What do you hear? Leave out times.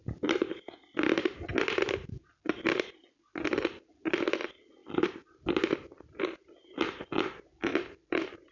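Biting into a dry stick of Vatutin chalk: a few sharp separate crunches.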